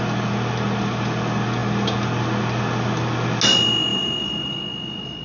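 Oster TSSTTVMAF1 countertop air fryer oven's convection fan running with a steady hum on the air fry setting at 450°F. A little over halfway through, the mechanical timer runs out with a click and a single bell ding that rings on and fades, and the fan shuts off.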